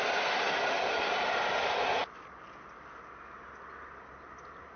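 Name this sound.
train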